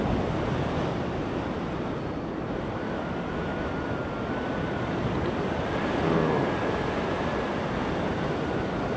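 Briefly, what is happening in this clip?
Wind from a hang glider's flight rushing over the microphone: a steady, even noise of moving air.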